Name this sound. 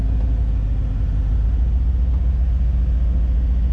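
tractor engine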